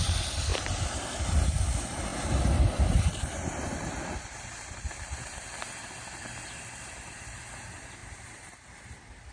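Smoke bomb firework hissing as it pours out smoke, loud for the first few seconds with a low rumble under it, then dying away steadily.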